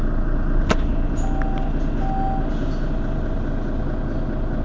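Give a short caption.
Mercedes-Benz Citaro Facelift city bus's diesel engine idling steadily at a stop.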